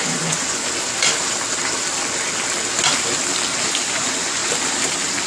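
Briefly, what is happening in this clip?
Spicy braised chicken stew simmering in a frying pan: a steady bubbling sizzle of the reducing gochujang sauce.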